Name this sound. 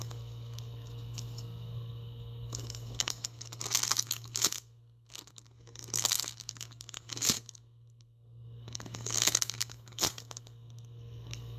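plastic bag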